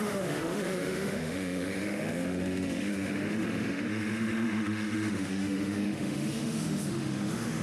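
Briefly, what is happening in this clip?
Several 85cc two-stroke motocross bikes racing on a dirt track, their engines revving up and dropping back again and again through the corners and straights.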